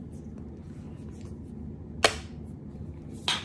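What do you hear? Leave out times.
Sharp plastic-and-metal clicks as the Apple Pencil Pro is brought against the iPad's side edge and snaps on magnetically.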